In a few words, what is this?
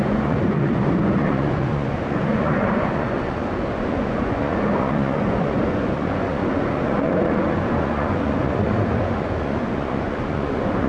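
jet airliner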